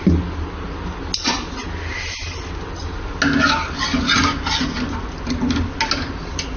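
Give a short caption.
Stainless-steel ladle scooping thick dal from a steel pressure cooker into a small steel bowl, clinking and scraping against the metal in scattered knocks.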